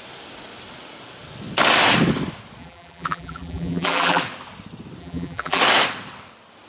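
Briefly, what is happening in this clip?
JTS AK-style 12-gauge semi-automatic shotgun firing 1-ounce slugs.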